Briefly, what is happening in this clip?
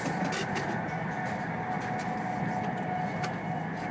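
Steady running noise of a high-speed train heard inside the passenger cabin, with a faint wavering whine over the rumble.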